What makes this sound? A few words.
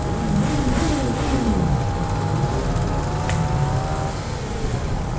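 autocycle engine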